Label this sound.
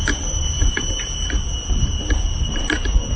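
footsteps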